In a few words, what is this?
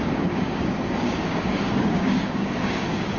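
freight train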